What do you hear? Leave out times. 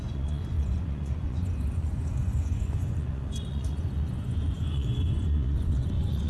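Steady low rumble of water draining out of a tank through a perforated steel drain strainer, where a whirlpool forms over the outlet.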